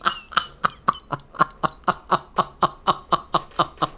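A man laughing hard: a long, unbroken run of quick breathy ha-ha beats, about five a second, tailing off near the end.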